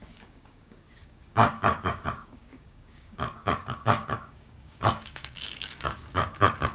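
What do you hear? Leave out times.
Pug puppies at play: repeated short bursts of quick yips and growls, with rustling and scuffling between them.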